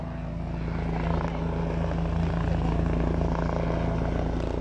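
Aircraft engine running steadily, a loud low drone with no change in pitch.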